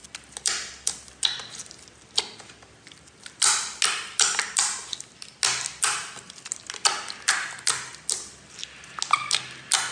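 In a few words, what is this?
slime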